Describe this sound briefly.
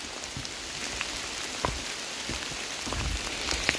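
Heavy rain pouring down steadily, with scattered sharp taps of drops striking close by.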